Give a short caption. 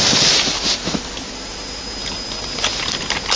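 Computer keyboard typing.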